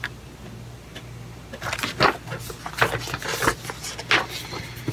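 Paper rustling as a printed booklet's pages are handled and turned, with scattered crisp ticks and one sharp click about four seconds in.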